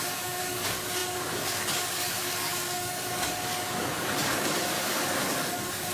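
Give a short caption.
Sigma Basic Compact automatic bread-bagging machine running: a steady mechanical hum with a constant air hiss, broken by short clicks and puffs at irregular intervals as loaves are pushed into bags.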